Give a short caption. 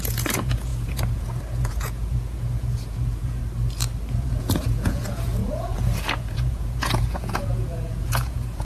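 Stickers being peeled off their backing sheet and pressed onto a paper journal page: scattered light clicks, crackles and paper rustles at irregular intervals, over a steady low hum.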